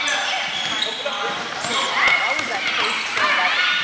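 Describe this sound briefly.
Basketball bouncing on a hardwood gym floor, with a few sharp knocks, amid children's and adults' high-pitched calls and shouts that echo in the hall.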